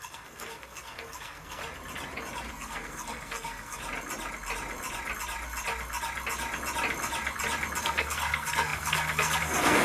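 Scratch-built solenoid beam engine running: a fast, even ticking from its solenoid and contact breaker, growing louder toward the end.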